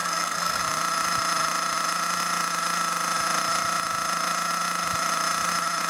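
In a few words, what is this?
nitro RC engine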